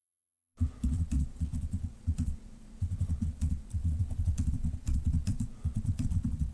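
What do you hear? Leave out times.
Typing on a computer keyboard.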